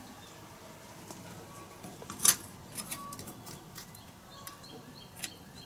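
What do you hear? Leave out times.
Light handling clicks and taps from a bilge-alarm switch faceplate being held and fitted against a boat's helm console, over a faint steady background.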